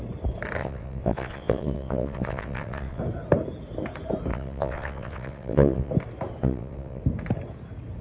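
Fireworks popping and cracking irregularly, many small reports with a few louder bangs among them.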